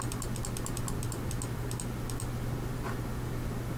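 Rapid clicking of computer keys, about eight clicks a second for roughly two and a half seconds, then stopping, over a faint steady low hum.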